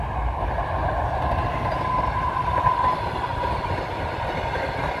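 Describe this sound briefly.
EP2K electric locomotive and its long passenger train passing close at speed.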